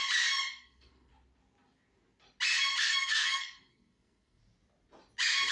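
Handheld noise-making toy sounded three times, each burst a high squeaky tone lasting about a second, repeated every two to three seconds. It is played close behind a toddler to check whether he responds to sound through his newly switched-on cochlear implant.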